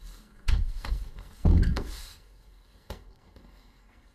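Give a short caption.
Interior door being handled as someone passes through it.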